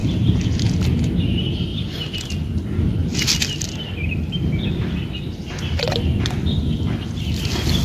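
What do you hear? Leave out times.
Outdoor background noise, a steady low rumble, with faint intermittent bird chirps and a few short sharp sounds.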